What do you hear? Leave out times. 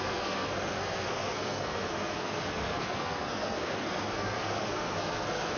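Steady hum and rush of a vertical hydraulic press's pump unit running.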